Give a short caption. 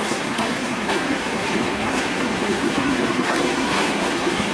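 Sundarban Express passenger coaches (INKA-built) rolling past slowly as the train departs. Their wheels make a steady rumble and click over the rail joints.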